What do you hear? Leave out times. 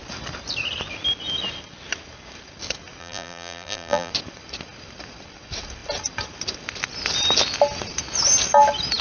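A knife cutting through a raw onion held in the hand.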